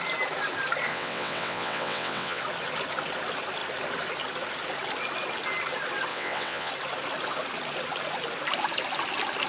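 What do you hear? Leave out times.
Steady watery rush of a shallow stream.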